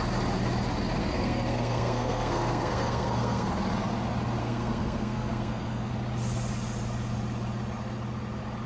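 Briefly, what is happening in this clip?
Diesel multiple-unit trains passing.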